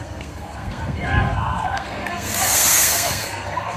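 Men's voices shouting across an outdoor football pitch, with a low rumble throughout and a brief hiss about two and a half seconds in.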